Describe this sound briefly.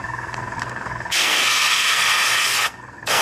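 A 0.2 mm dual-action gravity-feed airbrush spraying paint in three long hissing bursts with short breaks between them, as the last layer is sprayed on. A quieter steady hum fills the stretches before and after the spraying.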